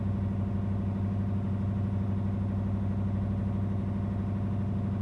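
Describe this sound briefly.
Motorboat engine running steadily under way, one even low hum that does not change, with water rushing and churning past the hull.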